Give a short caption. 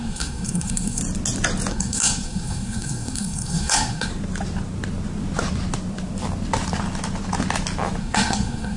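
Fingers working open the flap of a small cardboard box: scattered scratching and rubbing of card, with a few sharp clicks.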